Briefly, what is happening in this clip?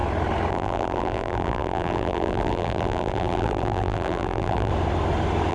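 Class 37 diesel locomotive's English Electric V12 engine running as the train approaches, growing steadily louder with a high whistle over the engine note.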